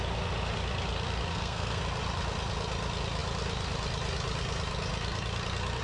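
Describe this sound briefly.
Sawmill machinery running.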